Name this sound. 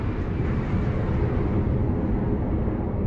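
engine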